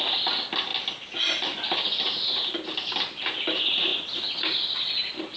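Metal cutting blade of an electric lawn mower being handled and seated onto its plastic fan hub: light clicks and scrapes, with one sharper knock about one and a half seconds in.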